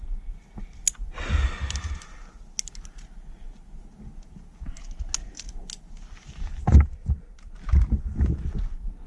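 Scattered light clicks and clinks of climbing hardware (carabiners and protection racked on a harness), with a short rub about one and a half seconds in and a few dull thumps near the end as the climber moves on the rock.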